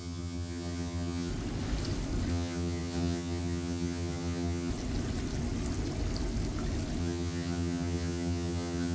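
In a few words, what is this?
running water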